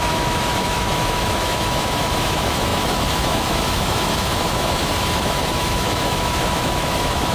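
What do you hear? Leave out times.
Model flying wing's motor and propeller in flight, a steady whining drone over heavy wind rush on the microphone.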